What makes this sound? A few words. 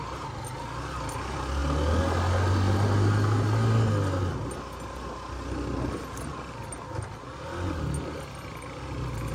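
motorcycle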